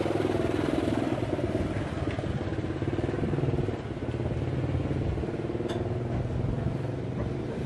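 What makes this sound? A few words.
rooster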